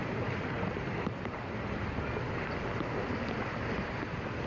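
Wind buffeting the microphone, a steady rumbling rush with a few sharp clicks.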